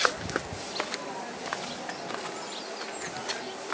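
Outdoor ambience: a faint steady hiss with scattered light clicks about every half second and a few brief high chirps.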